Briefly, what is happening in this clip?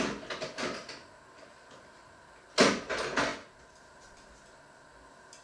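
Kitchen clatter from someone working off-camera.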